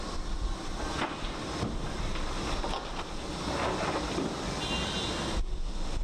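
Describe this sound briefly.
Wind buffeting the microphone.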